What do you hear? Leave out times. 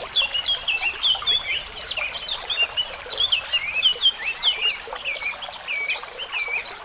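Small songbirds chirping over a steady hiss.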